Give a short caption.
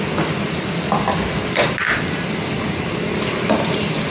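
Sliced onions sizzling in about a cup of hot ghee in a nonstick wok, being fried toward golden, with the hiss easing a little over time.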